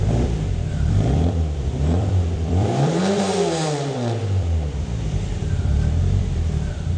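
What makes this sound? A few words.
car engine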